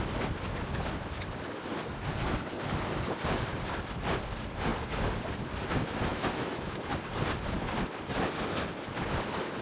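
Gusty wind buffeting the microphone in irregular blasts with a deep rumble, over the wash of choppy sea water.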